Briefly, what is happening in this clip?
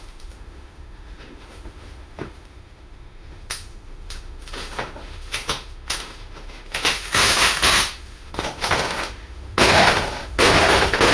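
Hammer blows and stomps on a broken LCD monitor's glass panel lying on a brick floor: sharp impacts with the glass cracking and crunching.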